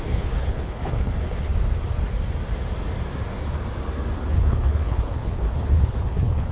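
Car driving along a street, heard as a steady low road-and-engine rumble with a fainter hiss above it.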